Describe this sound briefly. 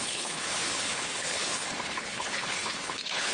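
Tomato chutney hissing and sizzling in a metal wok as a heap of sugar is poured in.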